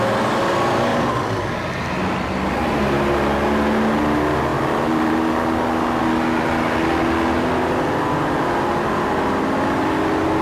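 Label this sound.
engine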